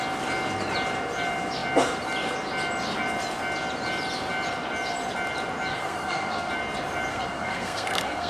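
A Hiroshima Electric Railway tram approaches on the Miyajima Line under a steady ringing warning tone, with light rail clicks and one sharp clack about one and a half seconds in.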